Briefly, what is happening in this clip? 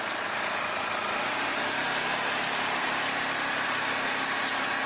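Yamaha Grizzly 450 quad bike's single-cylinder engine running steadily.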